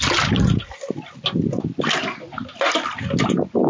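Water splashing and sloshing in a plastic basin of water as a caught fish is dropped in and the basin is moved. The loudest splash comes in the first second, followed by several short splashes and knocks.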